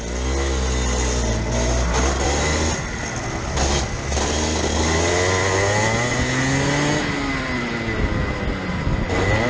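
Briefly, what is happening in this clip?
Rotax Junior 125 cc two-stroke kart engine, heard from on board, revving up and down several times.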